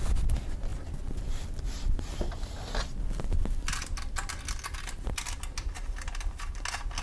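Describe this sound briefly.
A Hutchinson Fusion tubeless road tire being worked onto its rim and the wheel handled: scattered clicks and knocks.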